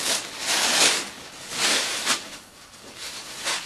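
Soft rustling of a quilted blanket, coming in uneven swells about every half second to a second over a steady hiss.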